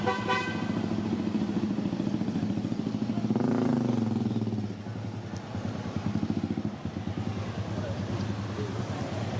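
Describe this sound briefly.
Motorcycle and car traffic passing close by, engines running steadily.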